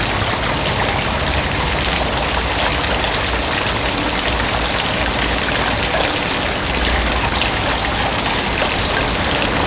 Artesian well - Artesian Well
A artesian Well in the Heart of Ulm. Recorded with a tascam dr680 und a nt4